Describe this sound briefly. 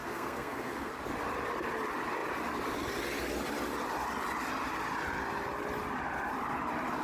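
Outdoor street noise.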